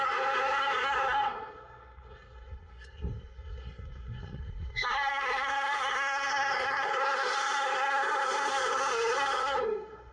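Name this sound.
train horn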